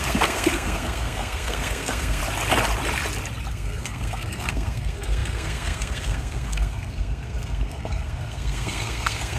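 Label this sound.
waves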